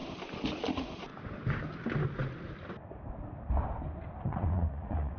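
Mountain bike clattering over rocks: a run of sharp knocks and rattles from the bike and tyres striking stone, with heavy low thumps from about three and a half seconds in.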